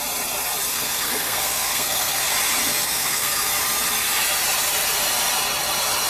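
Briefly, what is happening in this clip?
High-pressure drain jetter: its engine runs steadily.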